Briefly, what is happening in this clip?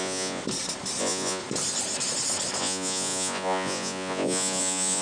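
Marker writing on a whiteboard, faint: scratchy strokes with scattered light ticks as the letters are formed.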